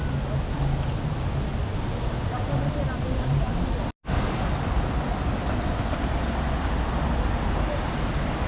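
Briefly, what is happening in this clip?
Busy city street ambience: steady traffic noise from passing cars and buses, voices of passers-by, and a fountain splashing.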